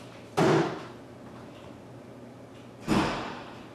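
Two loud sudden bangs about two and a half seconds apart, the first the louder, each dying away within half a second.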